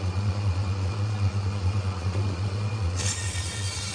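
Meat bandsaw running with a steady low hum and a faint steady whine. A little past three seconds in, the blade cuts through the lamb, adding a harsh rasp that lasts to the end.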